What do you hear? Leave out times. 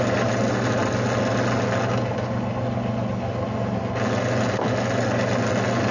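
Benchtop drill press running at about 1630 RPM with a stitched cotton buffing wheel, a steady motor hum throughout. A brighter hiss comes and goes in stretches as a Corian slingshot handle is pressed against the wheel and polished with blue compound.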